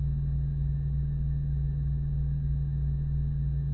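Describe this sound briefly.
Semi truck engine humming: one deep, unchanging tone over a lower rumble, holding the same pitch and level throughout.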